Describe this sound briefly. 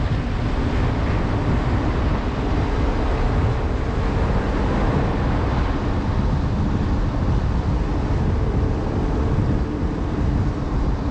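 Jeep Trailhawk SUV driving along a road: a steady low rumble of tyres, engine and wind on the camera microphone, with a faint hum that comes and goes.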